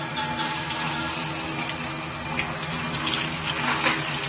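Hot cooking oil in a wok sizzling faintly with scattered crackles over a low steady hum, growing louder near the end as marinated beef slices are tipped into the oil to deep-fry.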